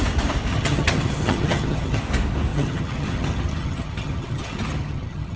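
New York City subway 2 train running past on elevated track, its wheels clattering over the rail joints. The noise eases off over the last few seconds as the train pulls away.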